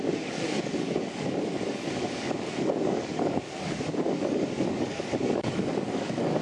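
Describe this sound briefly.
Outdoor ambience: wind buffeting the microphone over a steady murmur of a crowd's voices.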